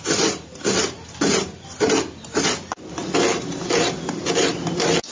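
A fresh coconut half scraped by hand against a serrated coconut scraper blade, a rhythmic rasping at about two strokes a second that stops near the end.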